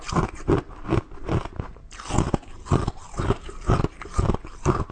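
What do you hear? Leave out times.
Hard, clear ice being bitten and chewed: a dense, continuous run of crunches.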